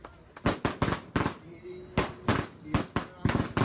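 Firecrackers going off: an irregular string of about a dozen sharp, loud bangs, starting just under a second in and continuing throughout.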